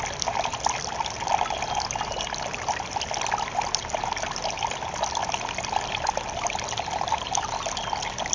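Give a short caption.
Small garden fountain, water trickling and splashing steadily over rocks and terracotta pots.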